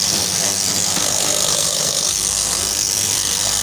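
Electric straight-knife cloth cutting machine running steadily, its reciprocating blade cutting through a thick stack of fabric layers under a paper marker.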